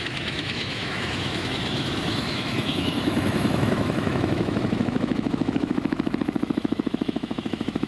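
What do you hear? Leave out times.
Kamov Ka-32 coaxial-rotor helicopter running on the ground, its twin turboshaft engines and two rotors going steadily.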